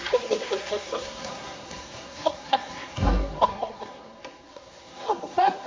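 A person laughing in short clucking chuckles, most strongly about a second before the end. A steady beep tone then cuts in and blanks out all other sound.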